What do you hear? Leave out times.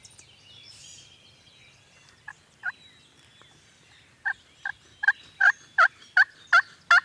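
Woodhaven Legend Slate, a pot-style slate friction turkey call worked with a striker, making sharp, raspy hen yelps. A few single yelps come first.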